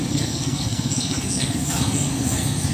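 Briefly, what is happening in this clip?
Small red stationary engine mounted in a racing boat running steadily at an even idle.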